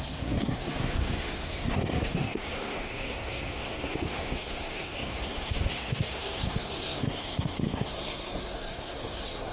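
Bath bomb fizzing as it dissolves in water: a steady high hiss that is strongest in the middle and thins out near the end, with scattered soft low knocks.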